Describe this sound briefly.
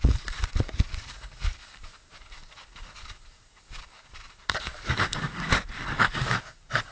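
A climber's footsteps and scuffs on a flat felt roof and brick edging, thumping and scraping close to the microphone in two bouts.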